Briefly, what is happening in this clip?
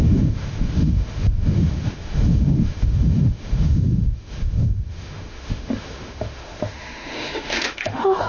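A soft cloth towel rubbed back and forth right against the microphone, wiping the excess off a hand.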